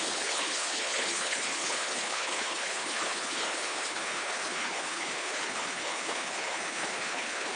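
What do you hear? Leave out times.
Waterfall.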